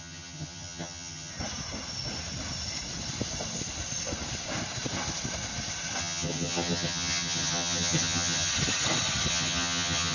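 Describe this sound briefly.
Soviet L-class steam locomotive hissing loudly as steam vents around its cylinders, with a low rumble underneath.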